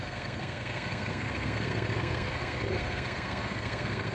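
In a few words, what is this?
motorcycle engine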